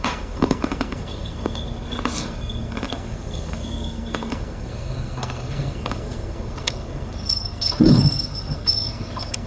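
A kitten scuffling and pouncing behind a curtain: scattered light taps and clicks, with a louder dull thump about seven and a half seconds in.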